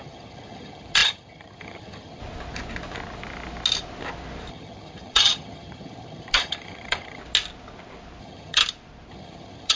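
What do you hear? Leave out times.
Metal screws and nuts dropped one at a time into containers of water, each landing with a short, sharp clink: about ten at uneven intervals.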